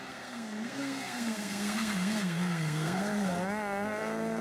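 Renault Clio rally car engine revving hard as it approaches and drives through a bend, its pitch rising and falling several times with throttle and gear changes. It grows louder from about half a second in as the car nears.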